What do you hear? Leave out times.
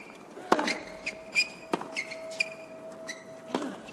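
Hard-court tennis rally: a serve.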